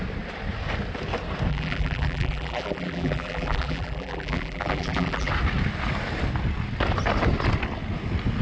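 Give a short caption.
Mountain bike descending rough, rocky singletrack, heard from a microphone on the bike or rider: heavy wind buffeting on the microphone over the rumble and rattle of the bike, with many short sharp knocks as the wheels hit stones.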